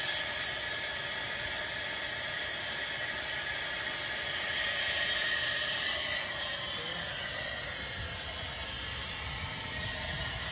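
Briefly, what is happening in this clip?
Compressed gas hissing steadily through a cylinder valve, with several steady whistling tones, as helium is fed into a high-altitude balloon.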